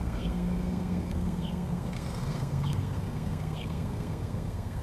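Small songbird giving short, high chirps about once a second. A low steady hum runs underneath, and a brief burst of hiss comes about halfway through.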